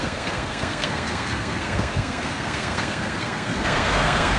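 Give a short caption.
Heavy rain pouring down in a severe storm, a dense steady noise of water.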